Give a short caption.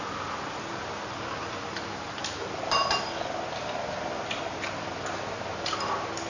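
Chopsticks and spoons clinking lightly against ceramic bowls and plates while people eat, in scattered sharp taps.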